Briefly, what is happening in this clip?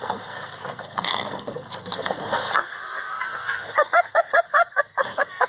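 Dogs swimming and splashing in a pond: a steady wash of moving water with a few sharper splashes.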